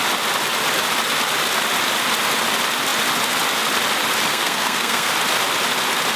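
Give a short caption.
Small creek cascade spilling over rocks into a pool: a steady rush of water.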